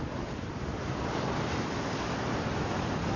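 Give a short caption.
Steady roar of Niagara's American Falls and its spray heard from close below on the water, with wind buffeting the microphone.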